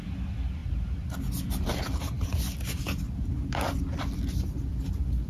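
Stiff cardboard pawn sheets rustling and sliding against each other as they are handled and laid on a wooden table, with one sharp tap a little under four seconds in.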